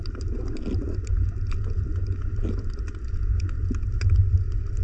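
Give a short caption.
Muffled underwater sound picked up by a camera in a waterproof housing: a steady low rumble of water with scattered clicks and crackles.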